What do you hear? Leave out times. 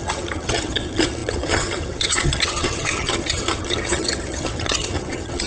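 Close-miked chewing and biting of fried chicken and shredded green onion in sauce.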